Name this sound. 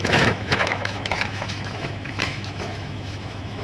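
paper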